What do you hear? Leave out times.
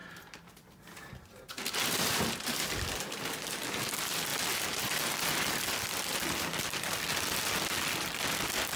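Clear plastic packaging crinkling and rustling as it is handled.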